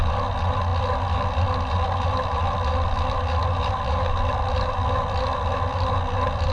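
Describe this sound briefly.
Loud, steady wind and rolling noise of a mountain bike being ridden.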